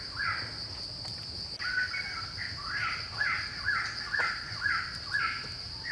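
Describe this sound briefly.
Forest ambience.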